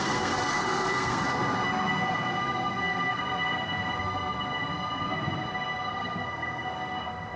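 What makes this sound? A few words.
crossing bell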